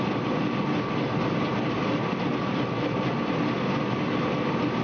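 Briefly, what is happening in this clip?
Ferrara MX LP220 abrasive potato washer-peeler running steadily, a dense rattling of potatoes tumbling and knocking over its spinning abrasive rollers under water spray, with a steady machine tone underneath.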